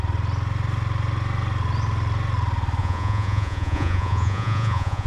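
Yamaha MT-15's 155 cc single-cylinder engine running steadily as the motorcycle is ridden slowly under light throttle, a low pulsing putter that eases briefly about three and a half seconds in.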